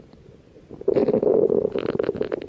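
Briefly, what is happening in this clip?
Stomach growling in three gurgling bouts.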